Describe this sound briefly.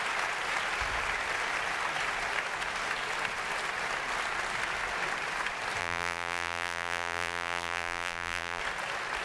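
Large audience applauding in a concert hall, steady and even.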